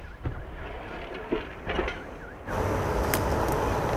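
Fading rumble and echo of a towed field gun's shot, with a few faint knocks. About two and a half seconds in, a steady outdoor noise takes over.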